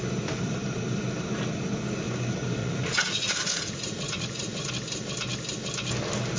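Sauce of onion and tomato simmering quietly in a steel pot over a steady low hum. About two and a half seconds in, dry trahana granules are poured in and stirred with a wooden spoon, giving a dense patter of fine clicks that thins out over the next few seconds.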